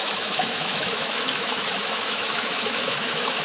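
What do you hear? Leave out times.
A creek flowing steadily over rocks, a constant rushing trickle.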